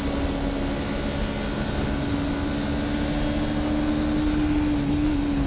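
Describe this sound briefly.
Motorcycle engine running at a steady cruising speed, heard from the rider's seat with wind rushing over the microphone.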